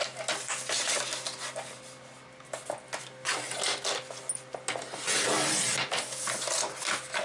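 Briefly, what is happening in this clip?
Paper-craft handling of white cardstock with a Fiskars sliding paper trimmer: scattered taps and clicks as the sheet and trimmer are moved on the cutting mat.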